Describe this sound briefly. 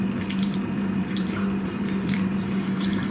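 Wet, clicking chewing sounds from a person eating close to the microphone, over a steady low hum.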